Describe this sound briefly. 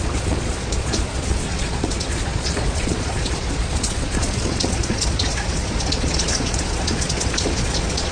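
Heavy rain falling steadily: a continuous hiss with a dense patter of sharp individual drop impacts close by.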